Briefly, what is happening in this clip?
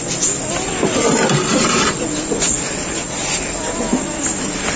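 Steady high-pitched drone of insects, crickets or cicadas, from the surrounding forest.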